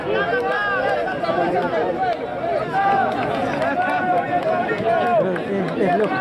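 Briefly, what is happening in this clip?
Overlapping voices of several spectators talking and calling out at once, a steady chatter in which no single speaker stands out.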